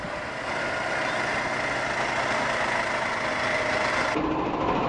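Road traffic heard from a bicycle-mounted camera: a Renault box truck's diesel engine running steadily close by. The sound changes abruptly about four seconds in.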